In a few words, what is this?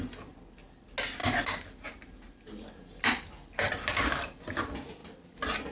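spoon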